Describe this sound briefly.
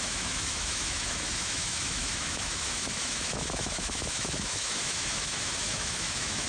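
Car driving through deep flood water, the tyres throwing up a loud, steady rushing spray against the side of the car, heard from inside the car, with two heavier surges.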